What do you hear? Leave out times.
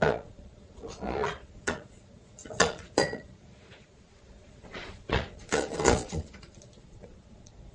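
Metal capacitor parts (fin stacks, spacers, threaded rods) and a 3D-printed plastic end disc being handled and fitted together on a wooden worktop: irregular clinks, taps and knocks.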